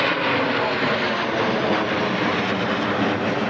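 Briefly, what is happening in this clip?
Fighter jet engine noise, F-16s passing close: a loud rumble with a high whine gliding above it swells and fades.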